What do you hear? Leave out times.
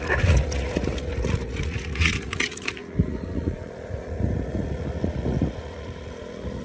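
A hand rummaging through live shrimp in a bucket.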